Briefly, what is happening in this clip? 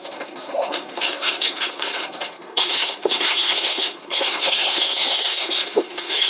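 Old hand saw ripping lengthwise down a log, its teeth rasping through the wood in runs of back-and-forth strokes broken by short pauses.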